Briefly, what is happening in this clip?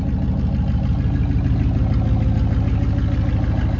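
Dodge Ram pickup engine running at idle with no muffler, a loud, deep, steady exhaust note.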